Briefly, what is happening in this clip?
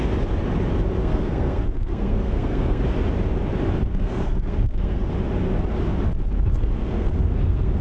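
Wind buffeting the microphone on the open deck of a moving Emerald-class harbour ferry, over the steady hum of the ferry's engines and water rushing past the hull.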